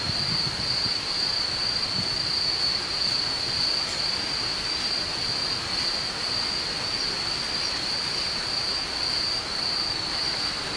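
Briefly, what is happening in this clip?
Crickets trilling in a steady, continuous high chorus.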